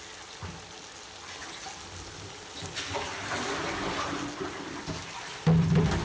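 Creamy pasta sauce simmering and being stirred in a frying pan, a wet, watery sizzle, with a louder bump near the end.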